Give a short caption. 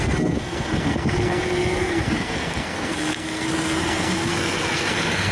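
A 36-volt electric mini pocket bike's motor whining as it rides, the whine climbing slowly in pitch again and again as it gathers speed, over steady road and wind noise.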